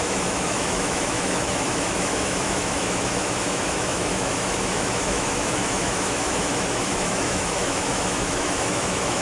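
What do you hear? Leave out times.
Ōko Falls, a tall waterfall on Yakushima, falling into its rock plunge pool: a steady, unbroken rush of water, full from deep rumble to high hiss.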